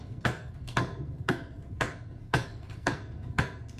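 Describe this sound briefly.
Carving axe hewing the outside of a green black walnut bowl blank against a wooden chopping block.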